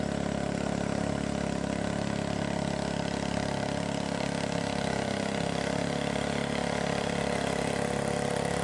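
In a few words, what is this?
boat engine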